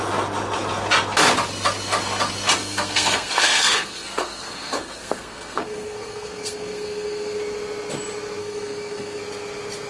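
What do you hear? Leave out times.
Metal-cutting band saw cutting through a steel tube.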